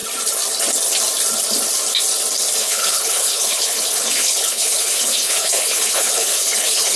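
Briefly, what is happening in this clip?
Water running from a bathtub spout and splashing over long hair as it is rinsed under the tap.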